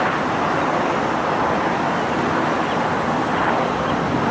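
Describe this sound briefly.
Steady background noise of road traffic.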